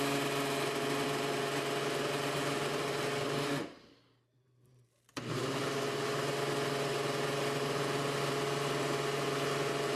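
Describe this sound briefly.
Ninja Professional 900-watt personal blender running, pulsed in three runs.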